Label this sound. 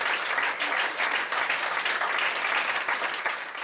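applause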